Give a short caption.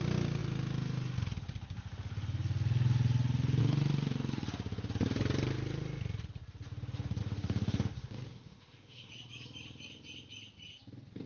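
Honda TMX155's single-cylinder four-stroke engine pulling the motorcycle away on a road test after a carburetor cleaning, rising and falling in pitch as it rides off.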